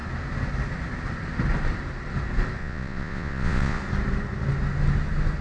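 Car engine and road noise heard from inside the cabin while driving, a steady low rumble with an engine hum that grows a little stronger near the end.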